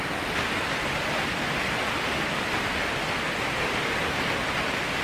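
Whitewater river rapids rushing over boulders, a loud, steady noise without a break.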